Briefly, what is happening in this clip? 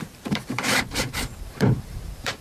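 Large PVC tee fittings and pipe handled on a plywood workbench. The clusters of knocks, taps and scrapes of plastic on wood come with quiet gaps between, and there is rubbing as the glued pipe pieces are pushed into the fittings.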